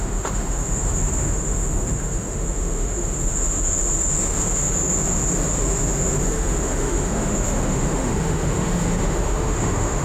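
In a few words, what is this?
locomotive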